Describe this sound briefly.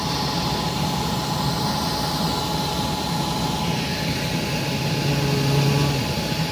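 Fan coil unit's belt-driven centrifugal blower and its electric motor running: a steady rush of air with a thin steady whine and a low hum.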